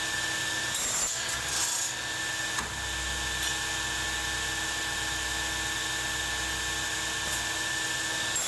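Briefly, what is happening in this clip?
A powered workshop machine running steadily with a high whine.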